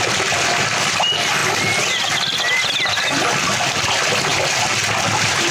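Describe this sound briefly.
Steady rushing of running water.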